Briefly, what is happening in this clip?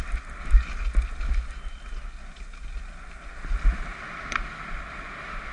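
Wind rush and buffeting on a helmet-mounted camera during a fast downhill mountain-bike run, with an uneven low rumble and scattered knocks and rattles from the bike over rough trail.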